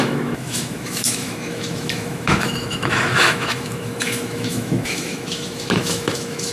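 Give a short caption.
Ceramic dishes set down on a plastic tray, giving a series of separate clinks and knocks.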